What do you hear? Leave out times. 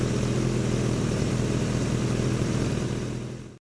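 Motorcycle engine running steadily at an even pitch.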